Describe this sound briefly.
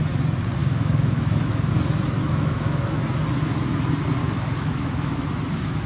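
A steady low motor hum that slowly fades away.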